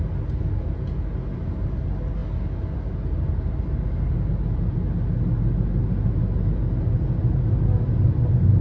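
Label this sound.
vehicle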